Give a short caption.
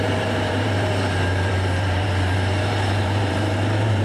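Engine noise on an airport apron during an aircraft pushback.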